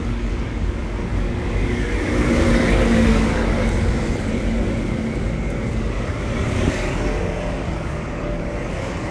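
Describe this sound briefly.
Road traffic: several vehicles pass one after another, their engine and tyre noise swelling and fading.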